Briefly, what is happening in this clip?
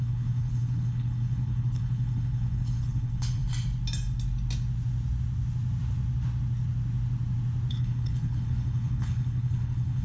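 Restaurant room tone: a steady low machine hum.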